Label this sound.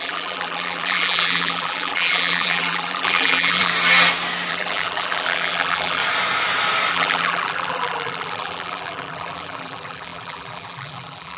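tiling tools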